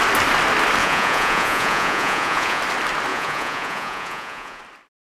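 Audience applause, steadily fading and cut off to silence about five seconds in.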